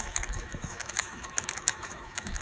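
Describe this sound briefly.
Two budgerigars eating from a dish of pellets: a steady stream of small, irregular clicks and crunches as their beaks peck at and crack the pellets.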